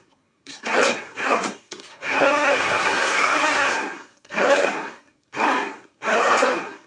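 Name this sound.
blender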